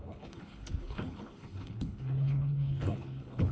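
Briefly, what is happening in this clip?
Boat engine idling with a low steady hum that fades and swells, under scattered clicks and knocks on the deck and tackle.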